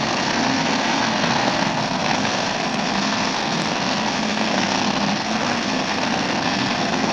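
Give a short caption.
Unlimited modified pulling tractor's engines running loud and steady on a pull.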